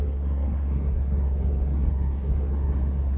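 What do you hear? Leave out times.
Subaru WRX STI Type S heard from inside its cabin while cruising steadily: a constant low drone from its turbocharged flat-four engine and the road, with faint steady engine tones above it.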